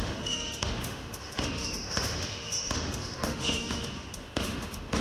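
A basketball being dribbled on a wooden gym floor, with repeated bounces. Sneakers squeak sharply on the court between the bounces.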